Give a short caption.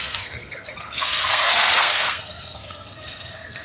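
Whitewater rapids rushing steadily.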